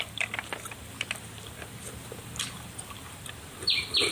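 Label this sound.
bird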